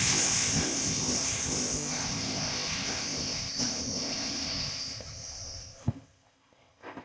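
Toyota Yaris 1.0-litre 1SZ-FE four-cylinder petrol engine running, heard from inside the cabin, its note swelling slightly in a regular pattern with a steady high hiss alongside. About six seconds in it winds down and stops as it is switched off, followed by a couple of short knocks.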